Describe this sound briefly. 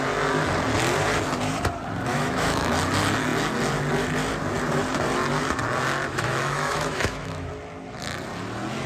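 Chevrolet Silverado pickup's engine revving hard during donuts, its pitch rising and falling again and again, over the screech of the rear tires spinning in a smoky burnout.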